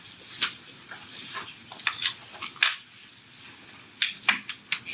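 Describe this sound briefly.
Writing on a classroom board: irregular sharp taps and scratches as figures are written out.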